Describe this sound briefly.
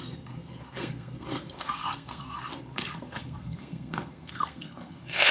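Close-miked biting and chewing of a slab of freezer frost.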